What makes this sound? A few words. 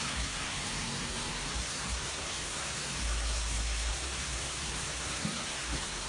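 rain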